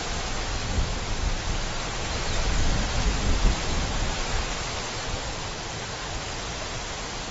Tempelhof, Berlin, Deutschland - leaves in wind
leaves in wind
(Sony PCM D50)
27 March 2016, ~14:00